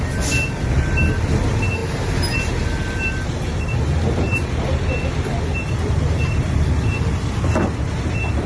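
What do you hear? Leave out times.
Diesel engines of a crawler bulldozer and a dump truck running under load.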